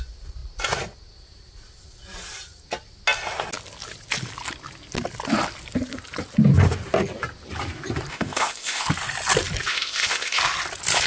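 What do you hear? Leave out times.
Soil being mixed into mud by hand. A shovel scrapes and crunches through dry earth.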